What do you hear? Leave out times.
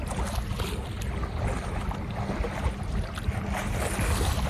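Water rushing and splashing along the hull of a Beneteau First 36.7 sailboat moving under sail, with wind buffeting the microphone.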